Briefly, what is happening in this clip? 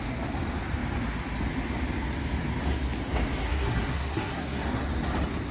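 Street traffic at a tram junction.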